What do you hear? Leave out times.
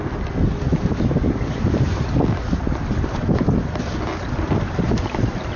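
Wind buffeting the microphone aboard a small sailboat under way, a gusting low rumble over the noise of the boat moving through the water.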